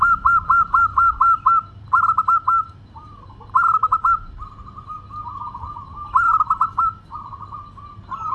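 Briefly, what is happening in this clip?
Zebra dove (perkutut) cooing: phrases of clipped notes.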